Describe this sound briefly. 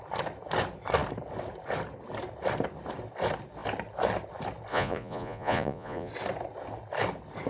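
Traditional madani, a wooden churning stick spun back and forth by a rope in a pot of curd, knocking and clattering in a quick, even rhythm as the curd is churned for butter to make ghee.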